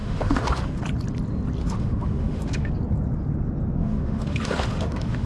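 Lake water splashing and sloshing as a hand lowers a largemouth bass in and releases it, with short splashes about half a second in and again near the end, over a steady low rumble.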